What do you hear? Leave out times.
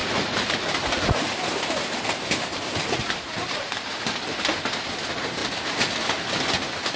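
Heavy hailstorm: hailstones pelting down in a dense, rushing clatter full of sharp knocks as they strike.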